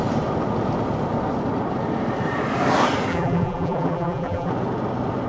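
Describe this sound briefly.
Inside a moving car: engine hum and road noise.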